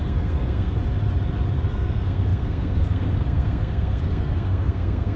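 Steady road and engine noise inside a moving vehicle's cabin at motorway speed, dominated by a low drone.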